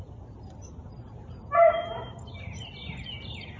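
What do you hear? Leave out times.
Husky barking.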